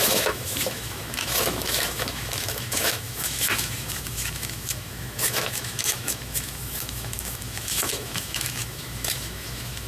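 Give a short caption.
Trading cards and their packaging being handled and opened.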